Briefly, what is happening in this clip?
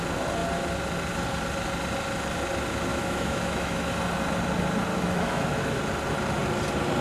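Hawker Hurricane Mk IIc's Rolls-Royce Merlin V12 engine and propeller in a low flypast. The engine drone grows louder as the aircraft approaches.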